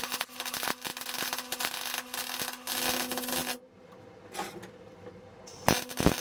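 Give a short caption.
MIG welding arc crackling and spitting as a steel pipe is welded to a round steel base plate.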